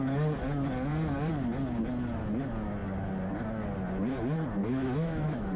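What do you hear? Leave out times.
Yamaha YZ250 two-stroke single-cylinder dirt bike engine under way, its pitch rising and falling again and again as the rider works the throttle through the gears. Heard from the rider's helmet camera, with wind and tyre noise underneath.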